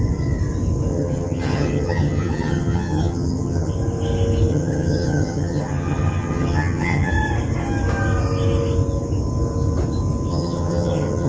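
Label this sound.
bird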